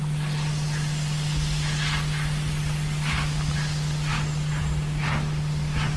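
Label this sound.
steam locomotive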